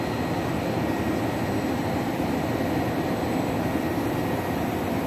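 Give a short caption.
BOBST flexo printing press running at speed: a dense, even machine noise with a faint high whine and a low hum, unchanging throughout.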